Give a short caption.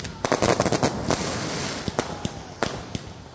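Aerial fireworks bursting overhead in a dense, unbroken series of bangs and crackles.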